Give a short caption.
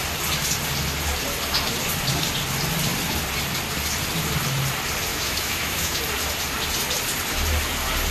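Steady rain falling, an even hiss scattered with small drop ticks.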